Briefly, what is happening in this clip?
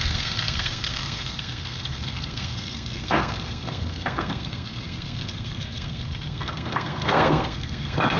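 Fat and juices sizzling on the hot charcoal of an open kamado grill as a smoked chuck roast is lifted off the grate.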